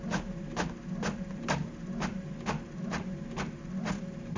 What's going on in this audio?
Inkjet printer: Print multiple pages.